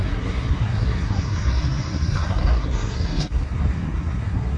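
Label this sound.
rumble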